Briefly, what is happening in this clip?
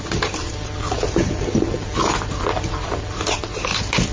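Close-up crunching and chewing of a clay pot: sharp cracks come at irregular intervals as pieces are bitten off and ground between the teeth.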